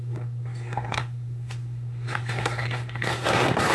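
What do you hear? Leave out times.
Small plastic zip-lock baggies crinkling as they are handled.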